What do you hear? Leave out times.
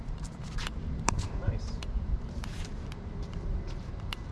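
Pickleball paddles striking a hard plastic ball in a quick volley exchange.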